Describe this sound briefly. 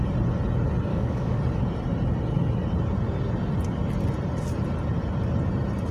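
Steady low rumble of a car's engine and tyres, heard from inside the cabin as the car moves slowly.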